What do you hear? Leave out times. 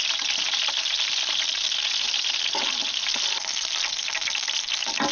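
Food sizzling as it fries in hot oil in a pan, stirred with a utensil that knocks against the pan now and then.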